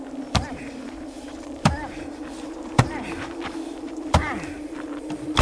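Five heavy blows about a second apart, a stick beating a man tied up in a car boot, each followed by short muffled cries; the last blow is the loudest. A steady low hum runs underneath.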